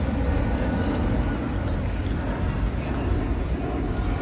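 Jet airplane flying over, heard as a steady low rumble.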